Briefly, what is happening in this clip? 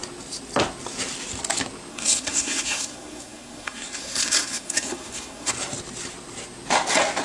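Thin card-stock deck partitions being handled and slotted together.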